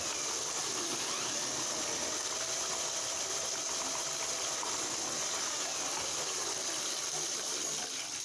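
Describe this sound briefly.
Water running from a bathtub spout into the tub and down the drain, a steady rush, while a drain-snake cable is worked through the overflow opening.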